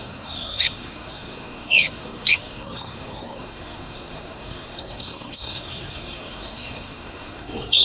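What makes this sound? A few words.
duckling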